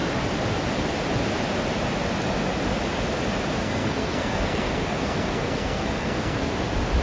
Soundscapes > Nature
2025 09 11 00h00 Foret dominale de Detain-Gergueil - Omni mode h2n Q4
Subject : Ambience recording of the Foret dominale de Detain-Gergueil using a zoom H2n in 4channel surround mode. Here combing the sounds into 2 channels in post. Date YMD : 2025 September 11 at 00:00 Location : Gergueil 21410 Bourgogne-Franche-Comte Côte-d'Or France Hardware : Zoom H2n. With a freezer bag to protect it against rain and a sock over it for a wind-cover. Mounted up a tree on a Small rig magic arm. Weather : Processing : Trimmed and normalised in Audacity, mixed the front L/R and back L/R into this "surround" recording. Notes : Tips : Multiple other recordings throughout the night.